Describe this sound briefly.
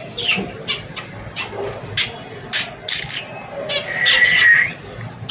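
Pigeons moving about in a wire-mesh coop.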